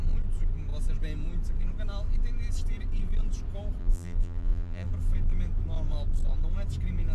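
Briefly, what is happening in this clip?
Steady engine and road drone inside the cabin of a Nissan 100NX cruising on a motorway, under a man talking.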